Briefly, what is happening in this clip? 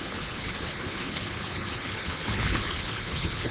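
Mushroom pieces frying in hot oil in a pan: a steady sizzle with scattered small crackles.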